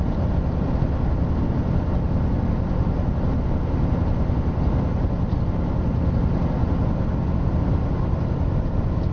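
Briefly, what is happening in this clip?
Isuzu Gala III coach's 12PE1 V12 diesel engine running steadily under way, heard from inside the coach, with road and tyre noise. The engine note holds an even pitch, as at a steady cruising speed.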